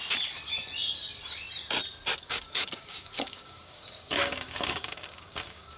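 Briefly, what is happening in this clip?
A knife cutting raw green mangoes held in the hand: irregular crisp cuts and clicks.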